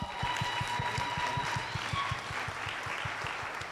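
Audience applauding with a dense patter of hand claps that tapers off slightly toward the end.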